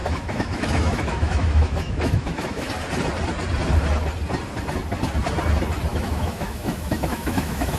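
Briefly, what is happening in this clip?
A freight train of loaded flat wagons rolling past close by: a steady rumble and rush of wheels on rail, with repeated clacks as the wheels cross the rail joints.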